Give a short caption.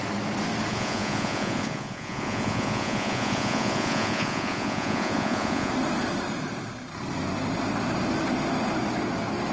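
JCB 3DX Super backhoe loader's diesel engine working under load as the machine pushes and levels dirt with its front bucket, its pitch rising and falling as the throttle changes. The sound briefly dips several times.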